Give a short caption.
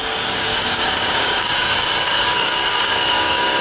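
Wood lathe spinning a wooden pepper-mill blank while a parting tool cuts a groove into it: a steady scraping cutting noise over the lathe's steady running tone. It is broken several times by short pauses where the tool is lifted and only the lathe runs.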